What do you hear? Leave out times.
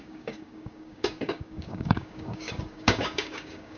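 Clicks and knocks of a metal lighting fixture's housing being handled on a workbench as its circuit board goes back in: irregular knocks.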